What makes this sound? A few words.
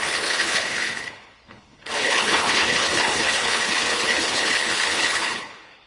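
power drill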